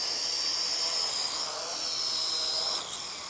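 SG907 quadcopter's geared motors and propellers whining as it sets down, the pitch wavering about one and a half seconds in, then dropping sharply about two and a half seconds in as the motors throttle down on the turf with the props still turning. One of the motors is a fresh replacement under test.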